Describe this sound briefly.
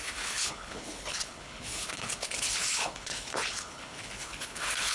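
Sheets of 6x6-inch patterned designer paper being picked up, turned over and laid back on a stack.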